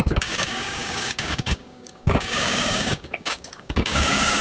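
Cordless drill driving a screw through a steel mounting bracket into a plastic wall anchor, run in three short bursts of whirring with a few knocks from the bit and screw near the start.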